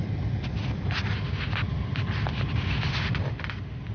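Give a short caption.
Motorcycle trikes and cars passing slowly in a line, with a low rumble of engines and tyres.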